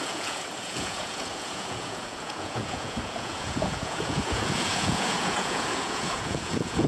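Wind buffeting the microphone over the rush of the sea and the white-water wake behind a sailing boat under way.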